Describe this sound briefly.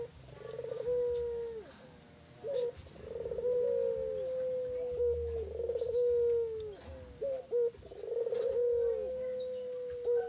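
Puter pelung dove (a domesticated Barbary dove variety) cooing over and over.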